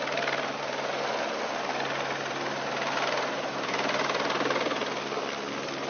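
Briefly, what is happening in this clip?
Rescue helicopter descending to land close by. Its rotor and engine grow steadily louder, a steady hum under a rising rush of noise from the rotor wash.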